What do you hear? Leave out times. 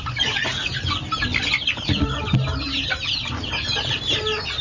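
A flock of young chickens peeping in a continuous high chorus while they feed at a trough.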